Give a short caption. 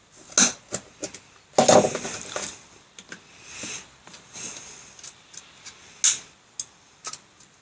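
Plastic housing of a motor protection switch being pried apart with a screwdriver and a knife: scattered sharp clicks, snaps and scrapes of plastic and metal tool tips.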